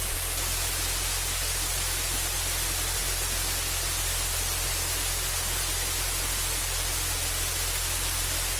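Loud, steady static hiss with a low hum underneath, unchanging throughout, with no other sound standing out.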